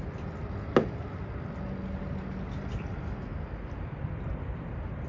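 Steady low outdoor rumble, with one sharp knock about half a second in.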